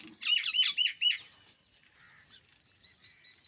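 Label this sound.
bird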